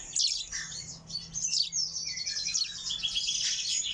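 Several common chaffinch chicks chirping: a steady stream of quick, high-pitched calls, many of them falling in pitch.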